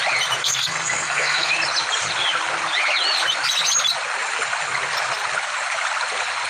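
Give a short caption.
Many small aviary birds chirping and twittering together in a dense, unbroken chatter.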